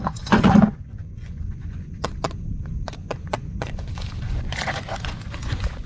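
Metal crab tongs clicking and scraping against a wire crab net while picking up a blue crab, with rustling in the grass. A single loud knock comes just under a second in.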